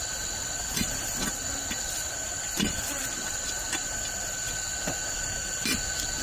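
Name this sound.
knocks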